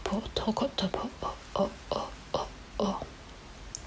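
Soft whispered light-language vocalising: quick strings of short, repetitive nonsense syllables, dying away about three seconds in.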